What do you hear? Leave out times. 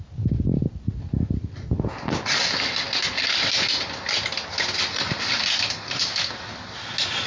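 A few soft knocks as a small cardboard parcel is handled.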